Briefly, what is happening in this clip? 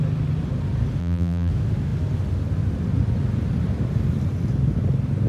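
Motor vehicle engines running, growing louder and fading again.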